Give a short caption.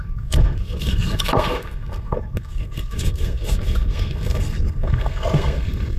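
Knife knocks and taps as a freshly caught fish is cut up on a boat.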